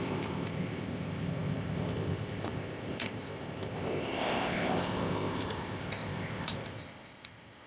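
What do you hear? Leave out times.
A motor vehicle engine running close by.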